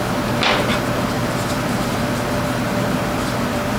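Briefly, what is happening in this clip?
Steady mechanical hum with a constant mid-pitched tone.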